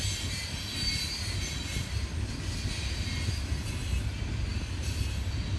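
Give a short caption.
CSX coal hopper train rolling past with a steady low rumble.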